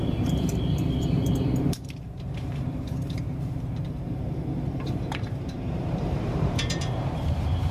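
Small sharp metallic clicks and clinks of a crimping tool and butt connectors being worked onto thin wires, a few at a time with pauses between. A steady low hum runs under the first two seconds and cuts off suddenly.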